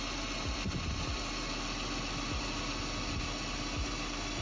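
Ryobi cordless drill running steadily with a 7/32 bit, pressed slowly through the jet ski's fender rail and hull side, its motor a steady whine, with a few low knocks about a second in as the bit works through the hole.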